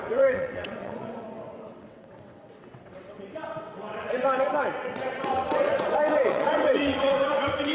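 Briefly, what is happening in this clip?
Basketball game play in a large sports hall: a ball bouncing on the wooden court with sharp impacts throughout, under players' and bench voices calling out.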